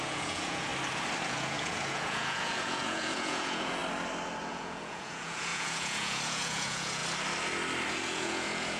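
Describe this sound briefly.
Jet airliner engines, from an Airbus A320 touching down and rolling out on the runway: a loud, broad rushing roar that swells and eases several times.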